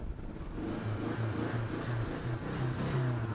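Turbocharged four-cylinder engine of a 1987 Dodge Charger Shelby being revved in a few uneven surges, then dropping back toward idle near the end. It runs rough, like a golf cart or a leaf blower, after sitting with its tank almost empty.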